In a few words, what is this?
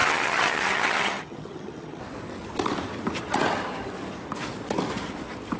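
applause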